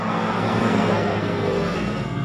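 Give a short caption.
Road traffic: motor vehicle engines passing.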